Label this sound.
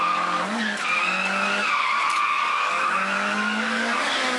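car engine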